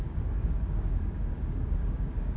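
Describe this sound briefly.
Steady low rumble of a car driving along, road and engine noise heard from inside the cabin.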